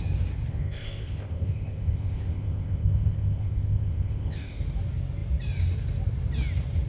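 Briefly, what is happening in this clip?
Birds chirping outdoors: short, falling chirps come in scattered clusters, over a steady low rumble.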